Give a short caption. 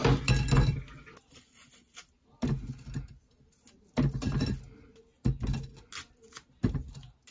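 Strawberries being washed at a kitchen sink: knocks and rustles of the fruit being handled in a stainless mesh colander over a glass bowl.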